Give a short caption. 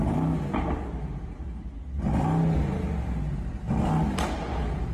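Intro soundtrack.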